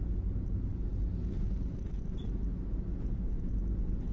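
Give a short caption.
Loud, steady low rumble of wind and road noise on the microphone of a moving vehicle driving along an asphalt road.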